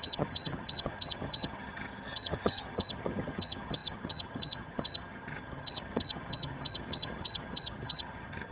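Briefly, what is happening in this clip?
iCarsoft i930 hand-held scan tool beeping with each button press as its menu is scrolled.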